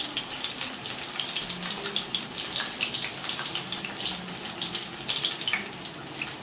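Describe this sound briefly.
Sesame-coated paneer pakodas deep-frying in hot oil in a kadai.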